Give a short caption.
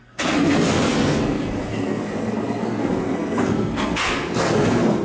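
Power-operated freight elevator doors opening.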